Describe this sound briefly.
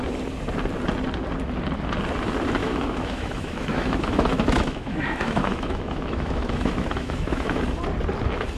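Mountain bike descending a loose gravel and dirt trail at speed: heavy wind rumble on the microphone over the constant crunch and rattle of tyres on stones and the bike clattering over bumps.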